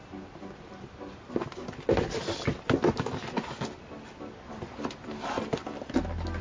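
Football boots being handled in their box and packaging: scattered light knocks, clicks and rustles, the loudest about two and three seconds in. A low steady hum comes in near the end.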